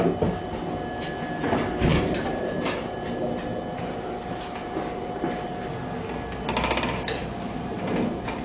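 A BMX bike being handled: a sharp knock as it comes off its wall hook, another clunk about two seconds in, and a quick clicking rattle about seven seconds in as it is moved along, over a faint steady hum.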